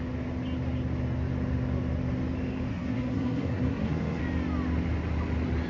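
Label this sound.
ice resurfacer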